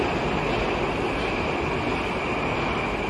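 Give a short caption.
Moskva-2020 (81-775/776/777) metro train arriving at the platform. The rumble of wheels on rail builds.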